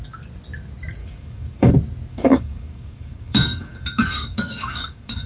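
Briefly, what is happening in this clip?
Vanilla dripping from a bottle into a mug of coffee.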